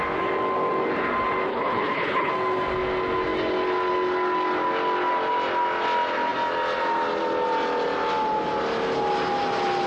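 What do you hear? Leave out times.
Rolls-Royce Trent XWB turbofans of an Airbus A350-900 at takeoff thrust during climb-out.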